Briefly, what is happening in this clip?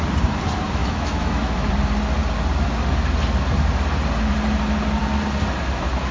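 Heavy diesel earthmoving machinery running with a low rumble.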